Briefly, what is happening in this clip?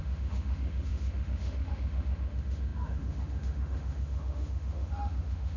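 Low, steadily pulsing rumble of the standing train's idling diesel locomotive, a GE P42DC, with faint voices of people on the platform over it.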